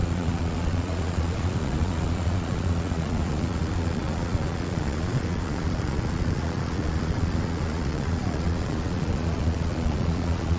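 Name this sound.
floodwater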